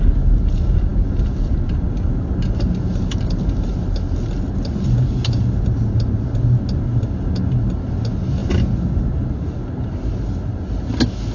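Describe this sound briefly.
Car engine and tyres rumbling low and steady, heard from inside the cabin as the car moves slowly over a snowy lot.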